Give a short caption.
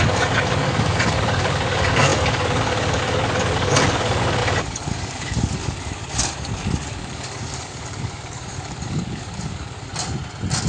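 John Deere 5105 tractor's three-cylinder diesel engine running under load while pulling a seed-drill cultivator.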